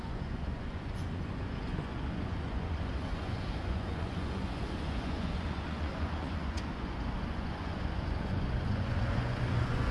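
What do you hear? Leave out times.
Street traffic with a steady low rumble.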